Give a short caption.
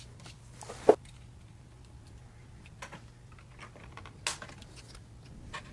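Hard 3D-printed plastic model car body parts clicking and knocking as they are handled and pressed together.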